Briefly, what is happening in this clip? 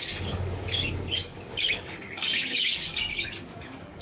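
A flock of budgerigars chattering, with many quick high chirps and warbling squawks overlapping.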